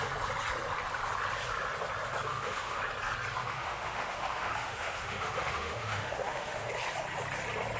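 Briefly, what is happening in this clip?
Water steadily trickling and splashing into a small plunge pool, a continuous running-water sound.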